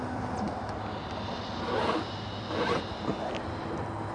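Ratchet or cam-buckle tie-down strap being tightened on an e-bike: the webbing makes a few short rasping pulls through the buckle as the bike's front fork is drawn down.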